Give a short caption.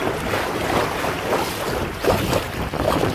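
Wind buffeting the microphone over water rushing and slapping against the hull of a Laser sailing dinghy under way, with uneven splashes.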